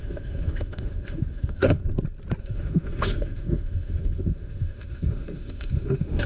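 Underwater water noise picked up by an action camera's housing on a breath-hold spearfishing dive: a steady low rumble and gurgle, broken by scattered clicks and knocks.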